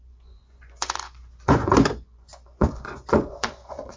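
Sheet-metal top cover of a rack-mount tube preamp being worked loose and lifted off the chassis. Metal scrapes and knocks start about a second in, the loudest near the middle, followed by several sharper clacks.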